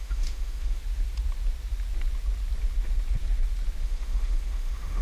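Wind buffeting the head-mounted camera's microphone: a steady, uneven low rumble, with a few faint clicks.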